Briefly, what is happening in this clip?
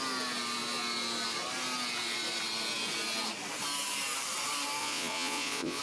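An electric power tool's motor runs steadily, its pitch wavering slightly.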